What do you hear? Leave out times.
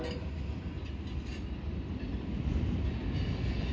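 Freight train rolling past close by, its cars making a steady rumble on the rails.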